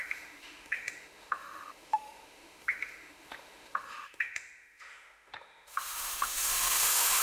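Water dripping from a tap: single drops plinking about every half second, each with a short ringing note whose pitch changes from drop to drop. About five and a half seconds in, a hiss swells up and grows louder.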